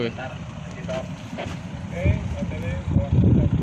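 Low, steady marine engine rumble heard from the deck of a vessel under tow by a tugboat, with faint voices. About three seconds in, wind starts buffeting the microphone and the rough low noise grows louder.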